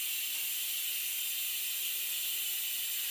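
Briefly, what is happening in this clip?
Steady, loud hiss of workshop machinery, even and unbroken.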